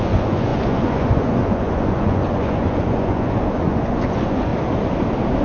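Whitewater rapids rushing steadily around an inflatable raft, with wind buffeting the microphone.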